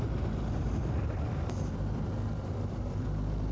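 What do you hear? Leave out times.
BMW R 1250 GS boxer-twin engine under way through mountain bends.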